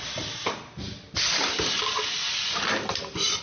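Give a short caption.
Automatic tube filling and sealing machine running.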